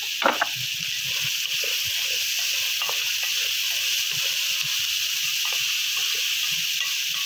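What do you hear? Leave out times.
Chopped onion, chicken, tomato and green chilli frying in ghee in an aluminium karahi: a steady sizzle, with a wooden spoon scraping and stirring against the pan.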